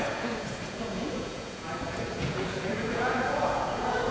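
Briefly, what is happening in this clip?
Indistinct chatter from players, echoing in a gymnasium, with scattered knocks of sticks and a ball on the hardwood floor and a few short high squeaks.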